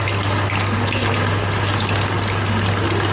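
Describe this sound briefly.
Batter-coated cauliflower pakoras deep-frying in hot oil in a kadai: a steady sizzle thick with small crackling pops. A low steady hum runs underneath.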